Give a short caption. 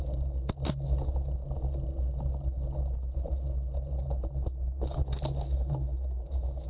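Bicycle ridden slowly along a forest dirt trail: a steady low rumble of tyres and wind on the microphone.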